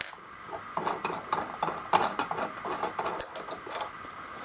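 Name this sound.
metal tools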